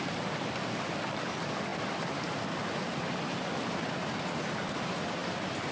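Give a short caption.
Steady rain falling, an even hiss with no let-up, with a few single drops standing out now and then.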